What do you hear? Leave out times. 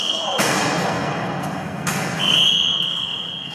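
Rubber dodgeballs smacking against the walls and floor of a racquetball court.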